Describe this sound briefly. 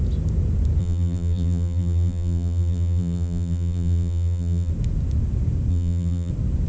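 Steady low outdoor rumble.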